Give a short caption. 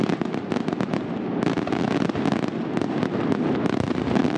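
Italian daytime fireworks (diurno): a dense, unbroken barrage of rapid small bangs and crackling, with no pause.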